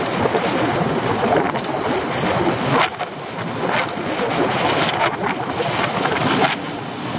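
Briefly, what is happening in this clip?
Wind buffeting the microphone in gusts over choppy sea washing around a small open fishing boat.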